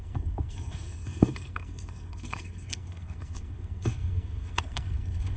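Handling noise: scattered light taps and rustles as a mesh running shoe is turned and gripped by hand on its cardboard box, over a low rumble.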